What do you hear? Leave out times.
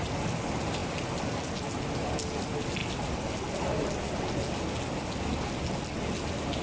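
Heavy rain falling steadily on a wet paved road, with a few sharper drop hits here and there.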